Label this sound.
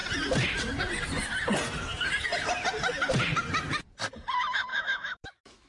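laughter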